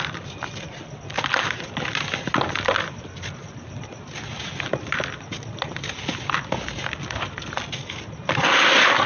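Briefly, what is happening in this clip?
Dry sand-cement lumps crushed and crumbled by hand over a plastic tub: crisp crunching and crackling in short bursts.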